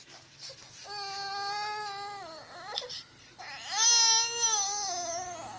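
Baby girl of a few months crying: two long, drawn-out wails, the first starting about half a second in and the second louder, starting about three and a half seconds in and dropping in pitch at its end.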